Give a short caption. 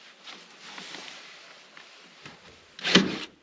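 Hammer tacker driving staples through housewrap into the wall.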